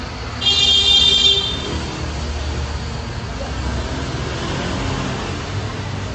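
Steady low rumble of passing road traffic, with one brief high-pitched squeal about half a second in.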